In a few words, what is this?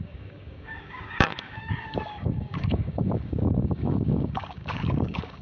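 rooster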